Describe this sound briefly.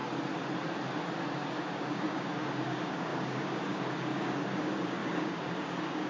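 Paint spray booth's ventilation fans running: a steady rush of air with a low hum.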